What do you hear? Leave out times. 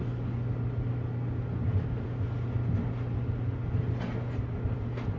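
Laundry supplies being handled in a fabric storage bin and on top of a washer and dryer: scattered light knocks, clicks and rustles of plastic containers being moved and set down.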